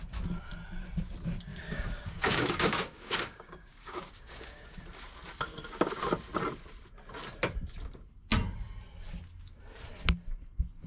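Rummaging through a work van's shelves and plastic parts bins: scattered knocks, clicks and rattles of fittings and tools being moved about, with a steady low hum underneath.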